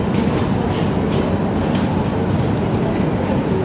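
Steady supermarket background noise: a low hum of the store with faint distant chatter and a few light footsteps.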